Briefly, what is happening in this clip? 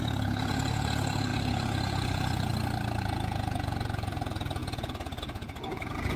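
Diesel tractor engine running and revving, its pitch rising and falling again and again.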